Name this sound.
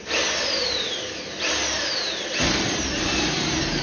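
power drill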